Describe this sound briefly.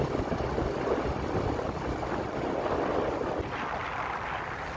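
A motorbike riding along a road, its engine and road noise under heavy wind buffeting on the microphone.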